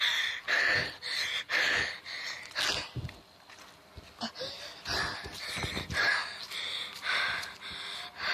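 A boy breathing hard close to the phone's microphone, loud uneven breaths roughly once a second, out of breath from running.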